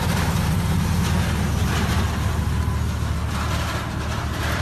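Engine of a 1946 Ford pickup rat rod, running through short open exhaust pipes as the truck drives past and pulls away: a steady low rumble that fades slightly near the end.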